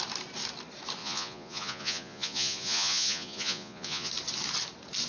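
Cloth being folded and smoothed flat by hand on a table: a series of short rustling and brushing strokes, the longest and loudest about three seconds in.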